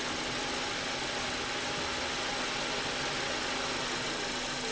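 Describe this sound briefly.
Honda Accord's 2.4-litre four-cylinder engine running steadily, fully warmed up, with a steady hum.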